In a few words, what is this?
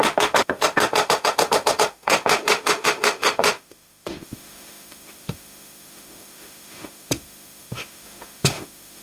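hand tool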